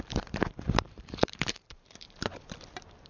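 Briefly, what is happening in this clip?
A fox gnawing on a GoPro camera held in its jaws: teeth crunching, clicking and scraping on the plastic in bursts with short pauses, heard from the camera itself right at the teeth.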